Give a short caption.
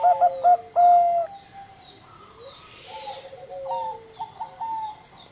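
Zebra dove (perkutut) singing.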